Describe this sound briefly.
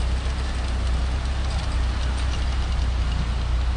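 7¼-inch gauge miniature steam locomotive hauling a passenger train past on the track, heard under a steady low rumble.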